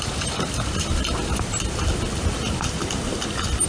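Small drips, splashes and water lapping right at a kayak's hull, with two clearer plinks of falling drops, about one and a half and three seconds in, over a steady low rumble.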